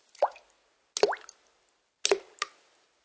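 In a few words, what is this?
dripping tap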